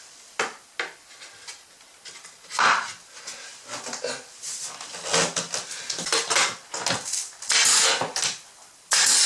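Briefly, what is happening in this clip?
A cedar shiplap board knocked, scraped and pressed into place against the wall.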